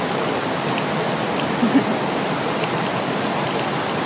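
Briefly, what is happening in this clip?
Steady rushing water noise from the hot-spring pool.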